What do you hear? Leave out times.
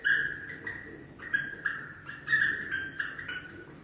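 Marker pen squeaking on a whiteboard as words are written: a run of short squeaks.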